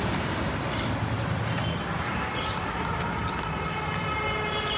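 Toyota Innova's engine idling: a steady low hum with a few faint light clicks.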